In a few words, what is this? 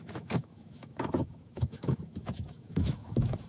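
handling noise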